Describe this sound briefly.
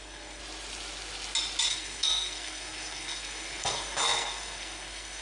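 Chopped tomatoes, green peppers and garlic sizzling in olive oil in a frying pan: a steady hiss.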